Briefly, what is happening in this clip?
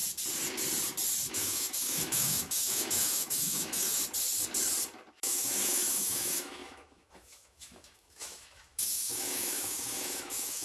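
Paint spray gun hissing as primer is sprayed onto bare wood, in many short passes that start and cut off sharply as the trigger is pulled and released.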